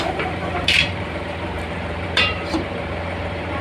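Cookware knocks: a plastic spatula knocking in an aluminium kadai, then the aluminium lid set down on the pan with a short ringing clank. A few sharp knocks in all, over a steady low hum.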